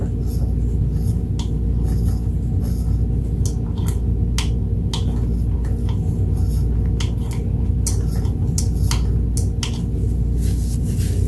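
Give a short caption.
Brush scrubbing old grease off the metal gears and cams inside a Kenmore 158.1336 sewing machine: irregular small clicks and scratches of bristles and handle on metal, over a steady low hum.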